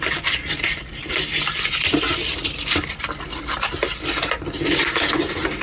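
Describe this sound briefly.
A sheet of A4 paper being folded and creased by hand.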